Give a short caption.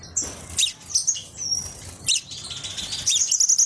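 Crimson sunbird singing: a long, loud run of high, rapid twittering trills, one phrase after another.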